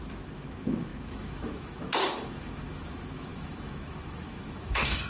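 Two loud, sharp smacks of hands on bare skin from sumo wrestlers going through the pre-bout ritual, the first about two seconds in and the second, heavier one near the end, with a softer thump about half a second in.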